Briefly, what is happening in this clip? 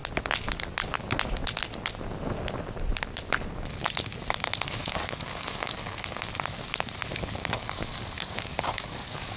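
Split-log wood fire crackling in a steel fire bowl, with a constant run of sharp, irregular pops and snaps over a soft hiss of flame.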